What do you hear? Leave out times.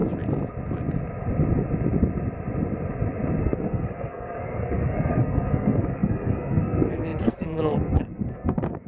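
A Yaesu FT-897 transceiver's speaker hissing with receiver noise as it is tuned across an empty 2-metre band in upper sideband.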